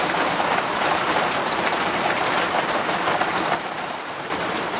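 Small, pea-sized hail and rain striking a step van's roof and windshield, heard from inside the van as a dense, steady patter that eases slightly about four seconds in.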